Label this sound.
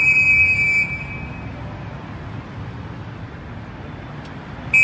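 vehicle horn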